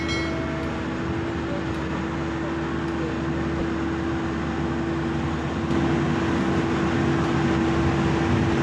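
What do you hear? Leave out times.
Maxxi Bimo 102 tracked combine harvester's engine running steadily as the machine drives along.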